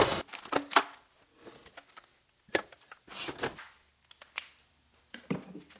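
A table-mounted router spinning a large chamfer bit runs for the first moment and cuts off abruptly. Then metal tool chest drawers are pulled open and pushed shut in a few sharp knocks and rattles. Near the end a hot glue gun is handled on a wooden bench with a couple of knocks.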